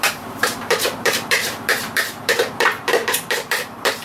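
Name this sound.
utensil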